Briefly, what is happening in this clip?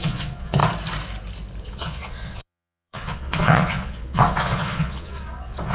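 Metal spoon knocking and scraping against a metal pot while mixing raw pork pieces with masala paste and sliced onions, in irregular clacks.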